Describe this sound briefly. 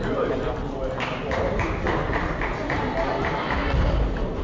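Celluloid-type table tennis ball clicking off bats and the table.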